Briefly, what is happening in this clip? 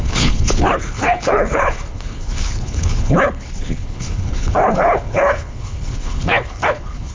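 Dogs barking and yipping at play, in several short clusters of calls.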